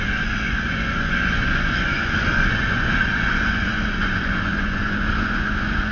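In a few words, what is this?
UTV engine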